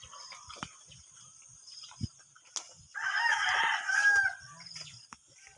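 A rooster crowing once, for about two seconds, a little after halfway, with a few faint clicks earlier on.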